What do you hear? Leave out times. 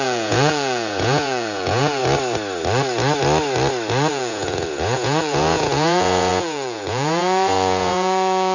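Jonsered 630 two-stroke chainsaw revving over and over.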